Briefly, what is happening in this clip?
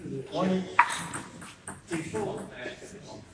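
Table tennis ball hit back and forth in rallies: quick, irregular sharp clicks of the ball off the bats and the table top, with voices talking in the background.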